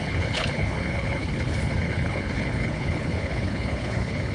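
Portable gas cassette stove burner running with a steady roar, and a single sharp click about half a second in.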